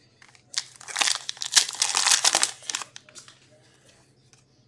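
A hockey card pack being torn open, its wrapper crinkling and crackling for about two seconds from about a second in.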